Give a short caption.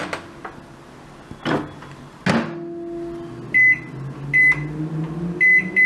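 Emerson microwave oven being set and started: a few sharp clicks.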